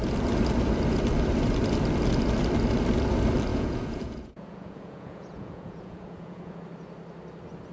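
A vehicle driving on a gravel road, heard from inside: a loud, steady rumble of engine and tyres on gravel. It cuts off abruptly about four and a half seconds in, leaving a much quieter steady hum.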